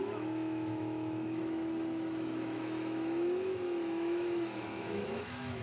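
Fox-body Ford Mustang's engine held at high revs during a burnout, the rear tyres spinning and smoking. The note stays steady for about four seconds, rises slightly, then drops off to lower revs near the end.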